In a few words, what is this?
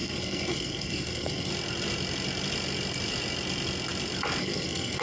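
wedge hammering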